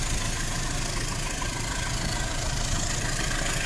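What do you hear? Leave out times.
Diesel locomotive hauling a container freight train, approaching; its engine drone grows steadily louder.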